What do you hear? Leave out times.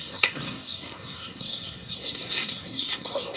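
Chickens clucking and small birds chirping in a steady high chatter, with now and then a sharp tap or scrape of a small knife peeling a potato and cutting vegetables.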